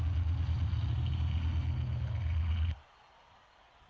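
A loud, steady low rumbling drone that cuts off abruptly about three seconds in, leaving only faint background noise.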